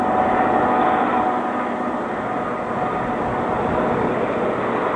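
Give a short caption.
Two EMD G26 diesel locomotives working at full throttle (notch 8) to haul a heavy freight train uphill.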